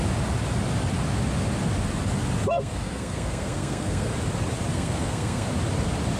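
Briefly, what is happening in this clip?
Waterfall: water rushing steadily down smooth rock slabs, an even, unbroken noise.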